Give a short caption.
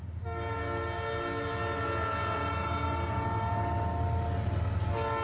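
CN freight train's lead diesel locomotives arriving with the horn sounding two long blasts.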